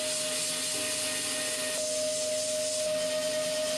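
DATRON CNC milling spindle running an end mill through an aluminium part: a steady, even cutting sound, one strong tone held over a dense hiss.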